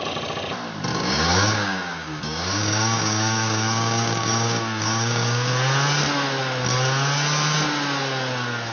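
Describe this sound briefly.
Scooter engine running on the stand.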